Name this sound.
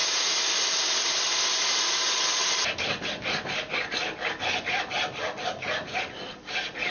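machine tools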